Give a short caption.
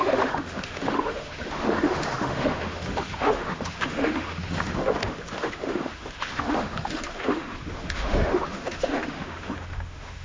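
Kayak paddle strokes in calm water: the blades dipping, pulling and dripping in a steady run of small splashes.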